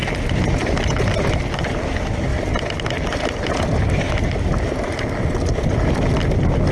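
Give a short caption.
Mountain bike riding fast downhill over a rough, dry dirt track: tyres crunching and the bike rattling, with wind rumbling on the microphone.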